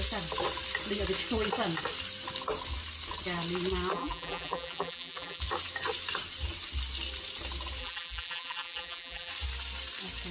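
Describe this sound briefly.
Lemongrass and minced garlic sizzling in hot oil in a black hammered wok, stirred with a wooden spatula, with frequent short clicks and scrapes of the spatula against the wok.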